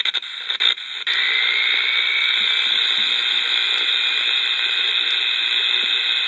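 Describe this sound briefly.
Shortwave static from an Eton Elite Mini pocket radio's small speaker, tuned near 11.67 MHz.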